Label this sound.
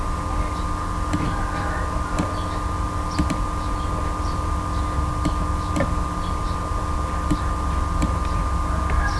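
computer mouse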